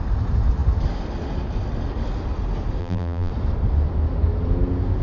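Steady low rumble of outdoor background noise, with no distinct event; a faint pitched hum shows briefly about four and a half seconds in.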